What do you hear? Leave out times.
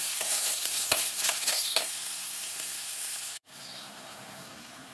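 Freshwater snails in their shells frying in a hot pan.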